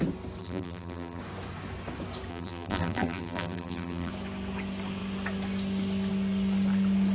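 Plastic kayak knocking against a floating plastic kayak launch as the paddler pushes off into the water, with two sharp knocks about two and a half seconds in and light paddle and water sounds. A steady motor drone grows louder through the second half.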